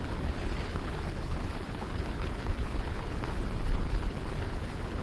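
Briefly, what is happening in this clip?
Steady rain falling and splashing on wet paving and roofs.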